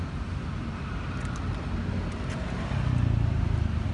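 Roadside traffic: a steady rumble of passing vehicles, with an engine hum swelling about three seconds in as a vehicle comes close. A few light clicks are heard near the middle.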